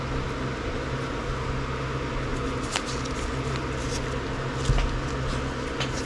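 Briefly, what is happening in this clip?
Trading cards and plastic card sleeves being handled.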